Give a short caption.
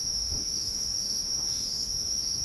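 Crickets trilling in one steady, high, unbroken tone.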